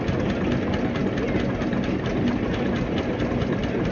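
Vintage Svoboda tractor's single-cylinder diesel engine idling steadily, with an even, regular beat of firing strokes.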